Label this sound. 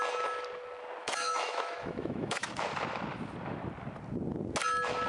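gunshots on steel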